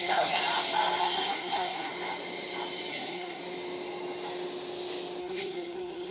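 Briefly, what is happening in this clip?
Stopped electric trains idling at a platform: a steady low hum from the onboard equipment.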